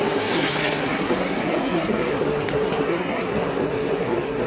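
Hitachi diesel-electric locomotive idling with a steady low rumble while it stands waiting for the signal to depart.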